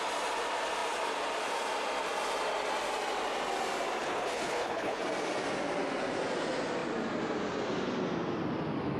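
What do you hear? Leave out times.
Metal lathe cutting steel under coolant, parting the workpiece. It makes a continuous whine of several tones that rises slowly in pitch.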